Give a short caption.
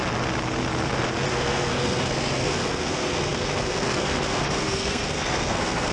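Open-wheel dirt modified race car's V8 engine under racing load, heard from inside the cockpit: a loud, continuous engine note that rises and falls with the throttle over a steady rush of noise, dipping briefly a few times as the driver eases off.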